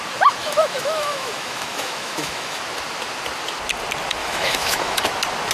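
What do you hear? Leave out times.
Eating a roasted pork rib.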